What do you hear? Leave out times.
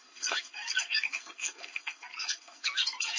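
A young girl's voice reading aloud, played back fast-forwarded so it comes out as a rapid, high-pitched squeaky gabble with no intelligible words.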